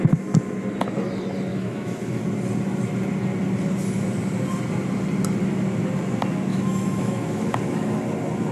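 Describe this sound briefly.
Automatic car wash heard from inside the car: a steady rush of water spray drumming on the car with a machinery hum.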